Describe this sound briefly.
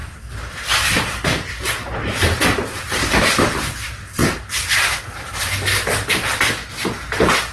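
Kickboxing sparring: irregular thuds of gloved punches and shin-guarded kicks landing, mixed with feet shuffling and scuffing on a concrete garage floor.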